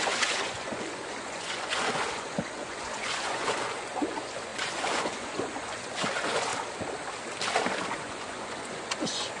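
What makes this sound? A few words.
sluice box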